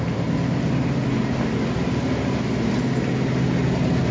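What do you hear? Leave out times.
A vehicle engine running, a steady low drone.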